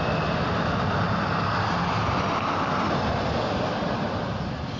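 Amtrak Capitol Corridor bilevel passenger train rolling away on the rails: a steady rumble of wheels on track that fades over the last couple of seconds. A short high squeak comes about two and a half seconds in.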